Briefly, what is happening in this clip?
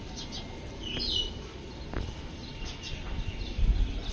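Small birds chirping now and then, short high calls with one longer gliding call, over a steady low rumble of city background and wind on the microphone.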